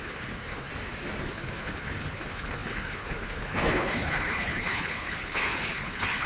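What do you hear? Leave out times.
Submerged arc welding equipment running in a workshop: a steady, loud noisy hiss.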